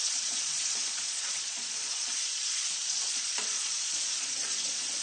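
Chicken pieces sizzling in hot oil in a non-stick kadai while a plastic spatula stirs them, with a steady frying hiss and a few light knocks of the spatula against the pan.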